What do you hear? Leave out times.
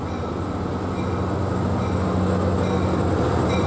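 NJ Transit F40PH-2CAT diesel locomotive running as it approaches and passes.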